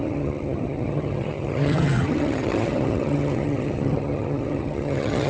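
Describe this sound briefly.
Schindler machine-room-less traction lift running in its shaft, heard from on top of the car as a steady mechanical hum.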